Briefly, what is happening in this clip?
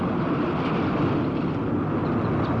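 A car driving at speed, its engine and road noise running steadily.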